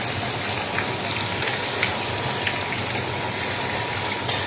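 Cubes of aubergine frying in plenty of oil in a frying pan: a steady sizzle with a few small crackling pops.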